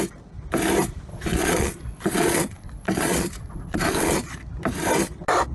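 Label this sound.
paint scraper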